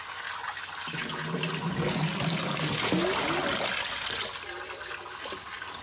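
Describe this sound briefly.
Tap water running steadily onto leafy greens in a plastic colander in a stainless steel sink.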